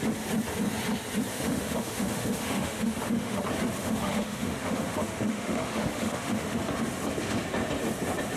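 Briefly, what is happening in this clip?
Steam locomotive working hard as it pulls a train away, its exhaust beating in a quick steady rhythm with steam hissing.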